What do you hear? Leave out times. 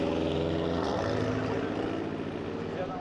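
Porsche Boxster convertible pulling away, its engine loud and steady.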